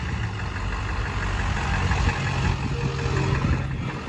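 A vehicle engine idling steadily, a constant low hum.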